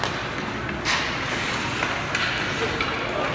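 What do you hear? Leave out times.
Ice hockey play echoing in a large indoor rink: several short scrapes of skate blades on the ice, over a steady murmur of distant voices.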